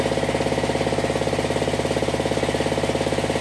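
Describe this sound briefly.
Sawmill bandsaw and its drive running steadily and loudly.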